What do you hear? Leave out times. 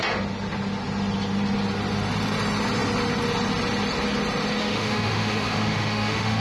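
Hitachi hydraulic excavator's diesel engine running steadily under load as it digs and loads soil into a dump truck, with a few short knocks.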